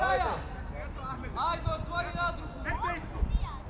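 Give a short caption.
Players and coaches calling and shouting across a football pitch.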